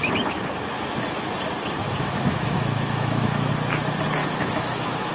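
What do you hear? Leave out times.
Beautiful sunbird singing.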